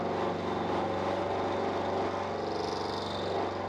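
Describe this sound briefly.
Milling machine running with its cutter in the teeth of a 1952 Bentley flywheel ring gear, trimming a worn tooth.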